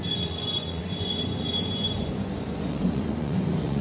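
Chalk squeaking on a blackboard while writing: a thin, high-pitched squeal that lasts about two seconds, over low room hum.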